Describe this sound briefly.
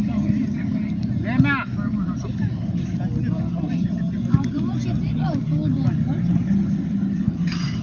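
Outdoor five-a-side football game: players shout and call to one another over a steady low rumble, with scattered sharp thuds of the ball being kicked.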